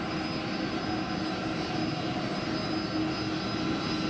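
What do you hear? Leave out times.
Twin Pratt & Whitney PW4000 turbofans of an Airbus A330-223 running at taxi power.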